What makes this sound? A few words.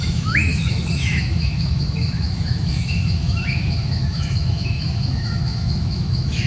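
bird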